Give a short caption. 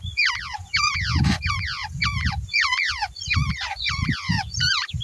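Babblers calling at their nest.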